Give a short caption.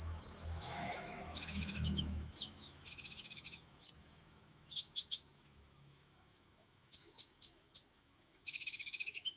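Sunbird ('kolibri ninja') singing: rapid, high-pitched chirps and buzzy trills in short bursts separated by brief pauses.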